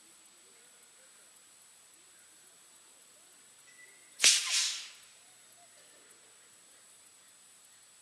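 Homemade pneumatic air cannon, built on a fire-extinguisher tank charged to about 100 psi, firing once about halfway through: a sharp pop followed by a rush of escaping air that dies away within about half a second.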